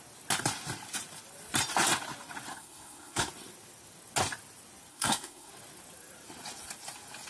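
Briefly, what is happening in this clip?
Hoe chopping repeatedly into thorny brush and soil.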